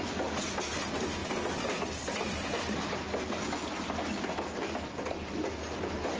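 Union Pacific freight train's covered hopper cars rolling past at close range: a steady noise of steel wheels running on the rails.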